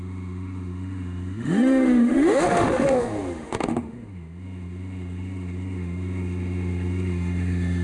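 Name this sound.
car exhaust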